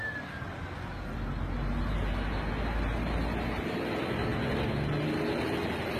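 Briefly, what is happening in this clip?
Steady car noise mixed with voices.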